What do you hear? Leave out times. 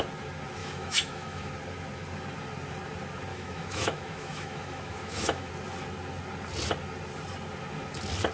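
Kitchen knife cutting through onion onto a plastic cutting board.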